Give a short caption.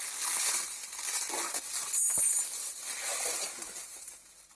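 Plastic stretch film crinkling and tearing as a parcel is unwrapped by hand, with cardboard rustling as the box is opened. The sound comes in irregular bursts of rustle throughout.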